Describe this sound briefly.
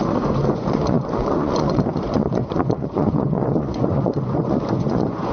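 Motor-assisted bike riding over a rocky trail: steady tyre noise with many small clicks and knocks as the tyres and frame rattle over stones, and wind buffeting the microphone.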